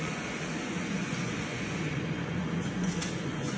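Large diesel engine running steadily: a low, even drone with a hiss over it, and a few short ticks near the end.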